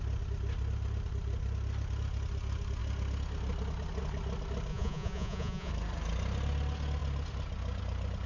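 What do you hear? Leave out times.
1952 Case VAC tractor's four-cylinder gasoline engine running steadily at low revs while the tractor is driven.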